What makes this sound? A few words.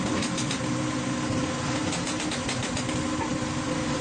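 engine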